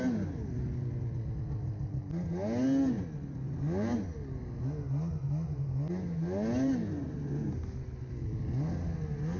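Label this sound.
snowmobile engine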